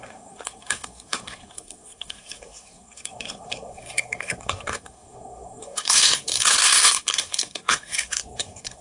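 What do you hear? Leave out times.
Hands working glossy slime and small plastic cases.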